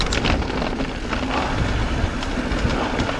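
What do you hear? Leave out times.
Mountain bike rolling along a dirt singletrack: steady tyre noise on the trail.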